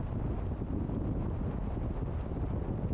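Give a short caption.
Steady wind rumbling on the microphone, with the rush of sea water along a moving boat mixed in.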